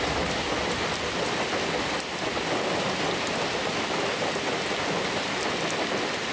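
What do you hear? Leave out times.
Heavy rain pouring steadily, an even dense hiss of falling drops.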